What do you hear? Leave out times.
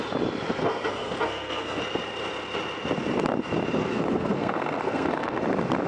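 Dumper truck engine revved up to drive the tipper as the loaded body rises and dumps its load of wet sand.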